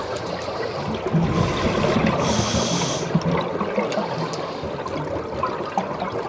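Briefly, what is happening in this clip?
Scuba diver breathing through a regulator underwater.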